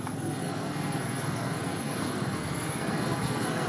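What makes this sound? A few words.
vehicle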